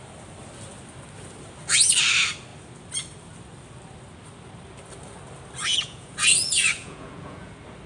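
Shrill monkey screams that rise and fall in pitch: one about one and a half seconds in followed by a short squeak, then two more a few seconds later.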